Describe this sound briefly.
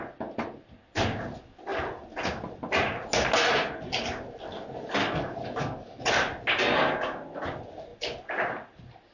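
Irregular knocks and clunks from a table football table, its rods and plastic players being handled.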